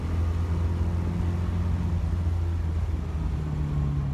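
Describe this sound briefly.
A 1975 Pontiac Trans Am's V8 engine heard from inside the cabin at track speed, its pitch rising under acceleration and dropping back several times as it shifts and slows for corners.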